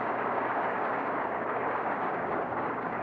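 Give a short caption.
Audience applauding.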